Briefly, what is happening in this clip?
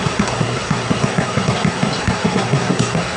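Dishwashing at a stainless steel sink with the tap off: a sponge scrubbing a bowl in quick repeated strokes.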